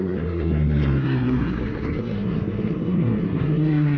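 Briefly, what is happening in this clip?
Two Rolls-Royce Merlin V12 piston fighters, a Hispano Buchón and a P-51D Mustang, passing one after the other.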